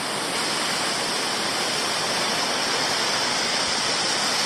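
A waterfall of about 20 metres at low flow, its thin streams dropping onto rocks and into a pool: a steady, even rush of falling and splashing water.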